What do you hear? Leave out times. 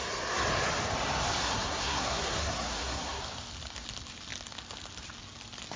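A mass of safety matches catching fire together.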